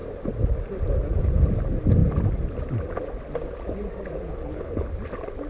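Wind buffeting an outdoor microphone in gusts, over the low wash of a shallow stony river, with a few faint knocks.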